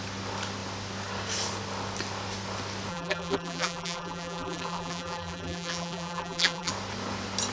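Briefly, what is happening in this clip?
A person slurping and chewing noodles.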